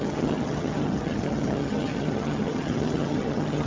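Steady bubbling and stirring of aquarium water from air stones fed through airline tubing, with a low steady hum underneath.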